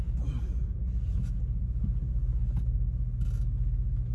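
Truck engine idling, a steady low rumble heard from inside the cab, with a few faint scrapes and clicks of handling on top.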